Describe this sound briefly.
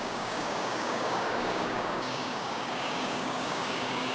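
Jet aircraft flying overhead: a steady, broad rushing engine noise.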